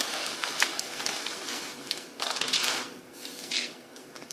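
Dry barley flakes pouring from a crinkling plastic bag into a cup, in a few rustling bursts that fade near the end.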